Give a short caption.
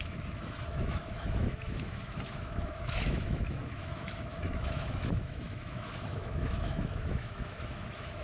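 Wind buffeting the microphone over choppy sea, with water washing against the outrigger boat and its floats. A faint steady hum and a few sharp ticks sit underneath.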